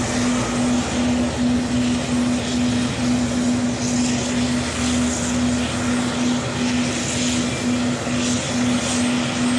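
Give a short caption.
US Navy LCAC assault hovercraft running on the beach: its gas turbines and ducted propellers keep up a loud, steady roar with a constant droning note.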